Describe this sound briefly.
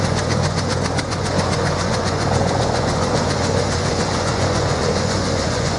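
Helicopter noise.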